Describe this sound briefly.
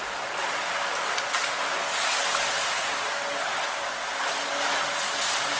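Water poured and splashing over a plastic basket of freshly made steel bolts, rushing in swells and draining through the basket onto a wet floor, with a couple of short clicks from the bolts.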